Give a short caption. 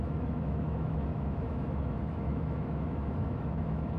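Steady low drone of a cargo ship's machinery, a constant hum with a low rumble beneath it.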